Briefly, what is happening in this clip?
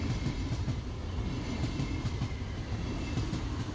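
Siemens Desiro RUS "Lastochka" electric multiple unit (two coupled ES1 sets) approaching along the track.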